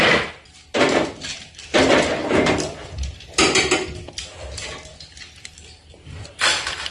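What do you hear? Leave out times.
Wooden skewers being handled and sorted, clicking and clattering against each other and the wire grill in irregular bursts.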